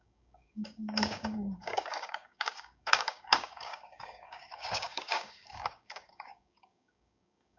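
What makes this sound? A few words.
plastic packaging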